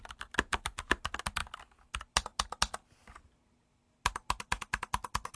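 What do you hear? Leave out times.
Keychron V2 65% mechanical keyboard, stock.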